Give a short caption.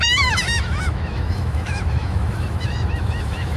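Gulls calling again and again in short, arching yelps.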